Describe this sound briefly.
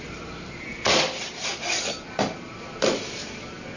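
Meat cleaver chopping raw chicken on a wooden cutting board: five sharp chops at uneven intervals, the first and last the loudest.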